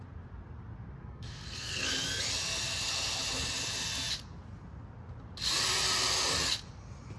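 DeWalt 20V cordless drill with a quarter-inch twist bit drilling a hole through a plastic dash tray: one run of about three seconds starting about a second in, then a shorter burst of about a second.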